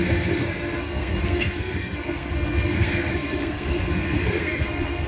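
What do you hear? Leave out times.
Coal gondolas of a freight train rolling past close by: a steady rumble and rattle of steel wheels on the rails.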